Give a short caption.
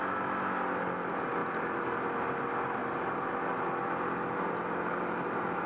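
ATV engine running under load, its pitch rising and settling as the throttle changes.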